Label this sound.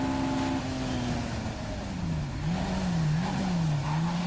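car engine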